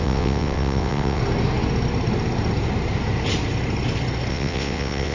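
Indian Railways WDS-6 diesel shunting locomotive rumbling slowly past at close range, drawing passenger coaches along the platform. It is a steady low engine and rolling rumble, with a few brief sharp high-pitched sounds from the train over it.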